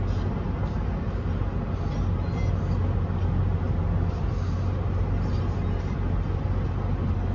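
Steady road noise heard inside the cabin of a vehicle moving at highway speed: an even low rumble of tyres and engine.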